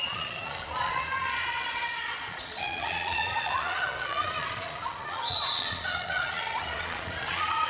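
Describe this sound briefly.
Indoor volleyball rally in a gym: players' and spectators' voices calling and shouting over the play, with the ball being served and struck, all echoing in the large hall.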